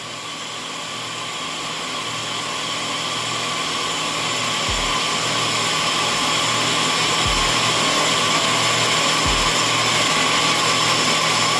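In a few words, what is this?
factory machinery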